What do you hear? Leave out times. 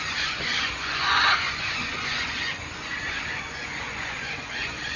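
Tropical forest ambience with bird calls.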